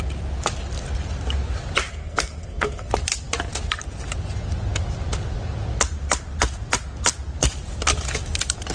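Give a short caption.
Large knife splitting small sticks into kindling.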